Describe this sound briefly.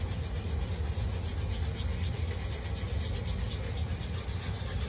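A dye-soaked cloth pad rubbed over the wooden top of an acoustic guitar: a continuous scrubbing swish as brown dye is worked in for a sunburst.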